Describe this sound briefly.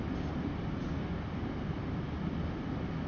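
Moscow Metro train running between stations, heard from inside the carriage: a steady low rumble of the running train.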